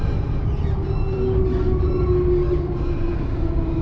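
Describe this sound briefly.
MTR M-train (Metro-Cammell electric multiple unit) running, heard from inside the car, with a heavy low rumble and clicks from the wheels on the track.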